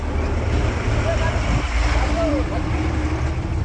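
Steady low rumble of a moving bus's engine and road noise, heard from inside the bus, with faint voices in the background.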